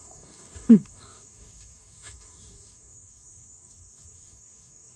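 Steady high-pitched chorus of insects, with a short grunt from a man about a second in.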